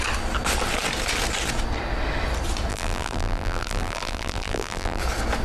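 Paper banknotes being handled: bills rustling and flicking as they are pulled from a cash tray and shuffled in the hand, an irregular string of short, crisp rustles.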